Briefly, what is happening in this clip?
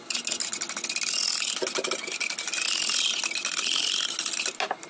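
Wire whisk beating a thick half-chalk ground mixture in a metal pot.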